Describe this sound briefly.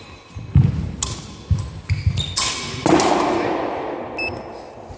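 Steel rapier and dagger blades clashing in a quick exchange: about six sharp clacks and thuds, some leaving a brief metallic ring. They echo in a large hall.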